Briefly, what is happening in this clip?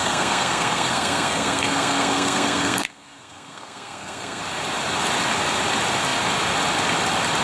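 Steady rain falling into a shallow puddle, an even hiss of drops hitting the water. A few sharp clicks break in, and after each one the rain sound briefly drops away and swells back.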